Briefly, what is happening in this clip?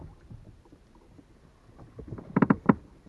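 Irregular knocks, bumps and rustling in a small boat.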